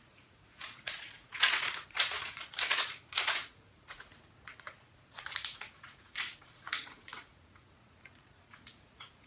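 Food packaging being handled, crinkling and rustling in a run of loud bursts about one and a half seconds in, then in shorter scattered crinkles.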